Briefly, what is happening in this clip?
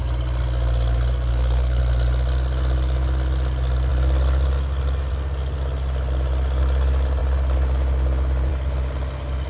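Belarus 925 tractor's four-cylinder diesel engine running under load, driving a rear rotary tiller through dry, hard soil.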